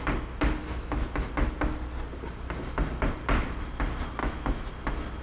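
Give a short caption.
Chalk writing on a blackboard: a quiet, irregular run of taps and short scratches as stroke after stroke of Chinese characters goes on.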